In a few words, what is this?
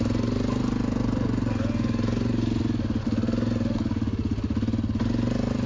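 ATV engine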